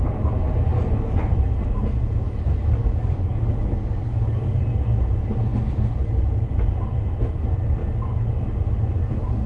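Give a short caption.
Hakodate City Transportation Bureau type 8000 tram running along the street track, heard from inside the car: a steady low rumble of wheels on rails with scattered clicks.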